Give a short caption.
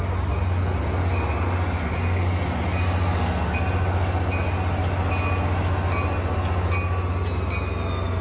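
NJ Transit diesel locomotive pulling into the station, its low engine rumble growing steadily louder as it draws close and passes alongside the platform.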